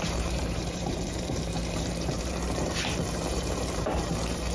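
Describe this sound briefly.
Ground beef with onions and green peppers simmering and sizzling in its own rendered fat in a frying pan, with scattered pops.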